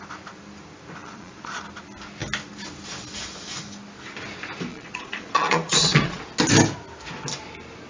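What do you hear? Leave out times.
Handling noise from a TV power-supply circuit board being worked on and turned over on a bench: a handful of separate knocks and clatters.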